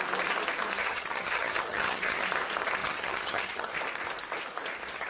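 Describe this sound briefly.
Audience applauding.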